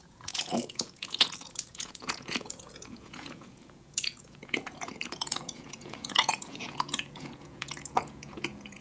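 Close-miked biting and chewing of raw comb honey: the beeswax comb gives irregular sticky, wet clicks and smacks throughout.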